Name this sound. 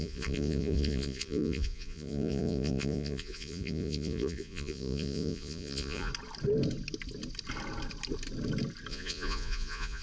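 water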